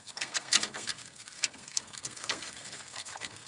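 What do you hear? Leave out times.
Guinea pigs gnawing and crunching whole apples: irregular quick clicks and crunches, with small feet scrabbling on the wire-mesh floor.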